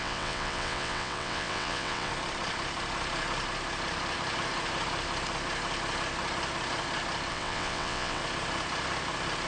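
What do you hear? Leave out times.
Fishing boat's engine running steadily, a deep hum.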